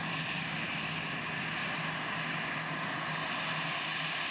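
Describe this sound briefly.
An Airbus A319-111's CFM56 turbofan engines at taxi power: a steady jet whine over a low hum, growing louder as the airliner taxis up close.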